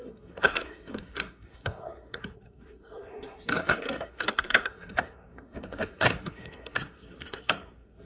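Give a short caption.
Hard plastic toy pieces being handled and fitted together.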